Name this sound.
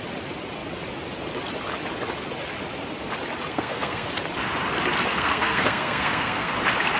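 river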